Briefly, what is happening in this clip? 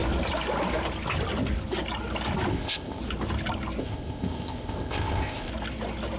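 Small waves lapping and trickling against a fishing boat's hull, with scattered light knocks and a faint steady hum.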